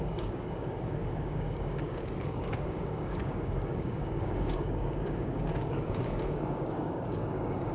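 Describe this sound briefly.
Steady road and engine noise inside a car's cabin while driving on a paved road, with scattered small ticks and rattles.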